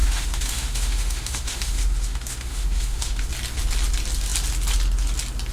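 A thin plastic poly mailer bag crinkling and rustling as hands unfold and peel it open, a steady run of small crackles, over a steady low hum.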